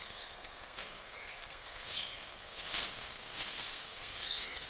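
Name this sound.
guinea pig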